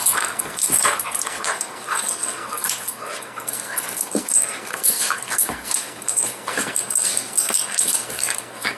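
A miniature pinscher and another dog play-fighting: a rapid, irregular run of short dog vocal noises and mouthing sounds, several a second.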